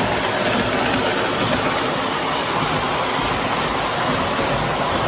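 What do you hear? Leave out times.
MTH O gauge model R188 subway train running along three-rail track: a steady noise of wheels and motors with faint clicks over the rail joints.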